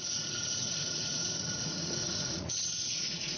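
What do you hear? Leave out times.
Turning tool cutting a spinning pine blank on a Nova Comet II DR wood lathe: a loud, steady scraping hiss over the lathe motor's hum, in several stretches that change abruptly.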